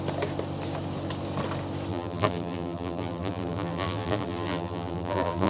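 Cardboard chocolate box being handled and opened: scattered taps and scrapes, the sharpest about two seconds in and a cluster near the end, over a steady low hum.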